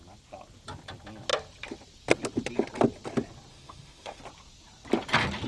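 Knocks and clatter of handling in a jon boat as a plastic cooler is opened, with a scraping rustle about five and a half seconds in and one heavy thump near the end.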